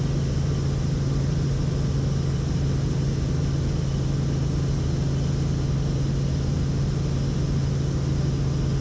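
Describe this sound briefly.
Helicopter running, most likely in flight: a loud, steady drone of rotor and engine with a strong low hum that does not change.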